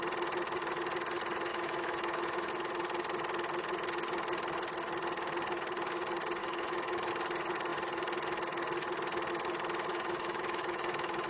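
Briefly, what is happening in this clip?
A steady machine drone at an unchanging pitch with a fine rapid rattle, like a small motor running.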